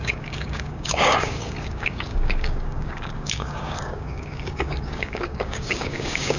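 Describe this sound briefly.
Close-miked chewing of boneless fried chicken coated in sticky yangnyeom sauce: wet mouth sounds with many short scattered clicks and some soft crunches.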